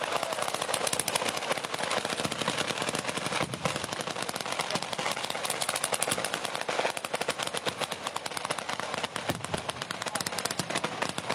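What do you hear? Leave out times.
Fireworks display.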